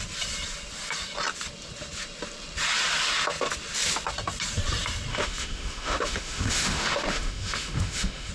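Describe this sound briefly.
Thin wooden rolling pin rolling and knocking on a round wooden board as flatbread dough is rolled out: runs of sharp wooden clacks with stretches of dough rubbing and swishing under the pin.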